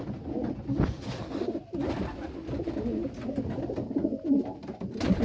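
Racing pigeon cooing over and over in low, wavering phrases, with a sharp tap about half a second in.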